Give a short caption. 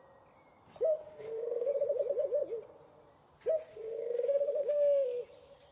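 Domestic pigeons cooing.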